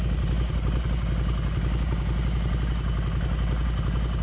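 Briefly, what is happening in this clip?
Ducati Scrambler Desert Sled's air-cooled L-twin engine running steadily under way.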